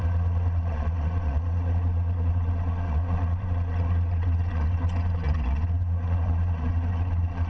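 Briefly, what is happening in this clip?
Touring motorcycle being started.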